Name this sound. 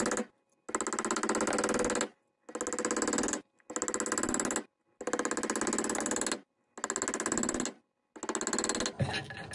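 hammer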